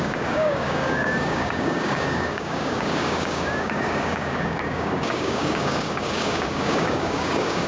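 Water rushing and splashing at a sailboat's bow under way, with wind on the microphone. Two thin, steady whistles, each about a second long, sound over it about half a second in and about three and a half seconds in.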